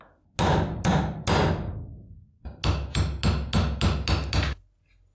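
Hammer striking a steel punch held in the pivot of an old metal saw tooth setter: three hard, ringing blows about half a second in, then a quicker run of about eight lighter taps at roughly four a second.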